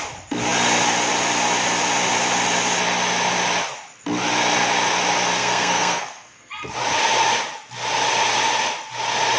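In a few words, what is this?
hair dryer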